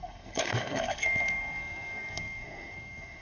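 Water splashing once, short and loud, about half a second in, followed by a steady high-pitched tone lasting a couple of seconds.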